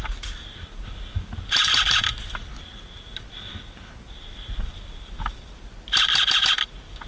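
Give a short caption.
Airsoft guns firing: short full-auto bursts of clicks.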